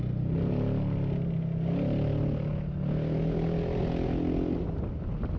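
An engine running steadily with a loud, even hum.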